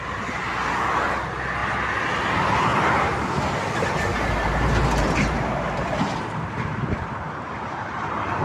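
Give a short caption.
Road traffic: cars and lorries passing one after another, each swelling and fading.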